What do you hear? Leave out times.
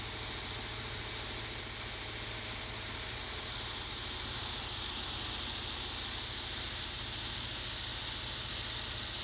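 Small stainless-steel olive paste machine running, a steady high-pitched whine and hiss with a low hum underneath, while it separates the olive pits and skins from the paste.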